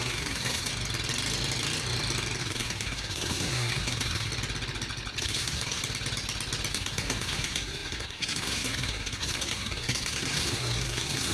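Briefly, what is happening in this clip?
Single-cylinder 125cc Lifan clone four-stroke engine in a Honda Z50R mini bike, running just after starting while its idle is being adjusted at the carburettor.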